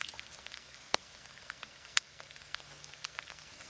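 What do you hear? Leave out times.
Rain pattering on a Kelty camping tarp, heard close from underneath.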